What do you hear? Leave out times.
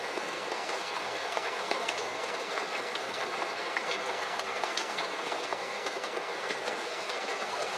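1883 Hunslet narrow-gauge steam locomotive running along the line, heard from its tender: a loud, steady running noise of wheels on rail, with many small clicks and clatters all through.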